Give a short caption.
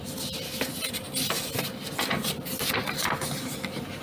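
Small paper Notgeld banknote being picked up off a tabletop and handled by fingers.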